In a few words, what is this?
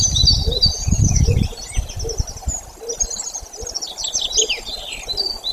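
songbird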